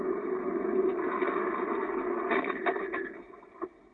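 Steady road and engine noise inside a moving car, with a few sharp clicks about two and a half to three seconds in, then it drops away abruptly.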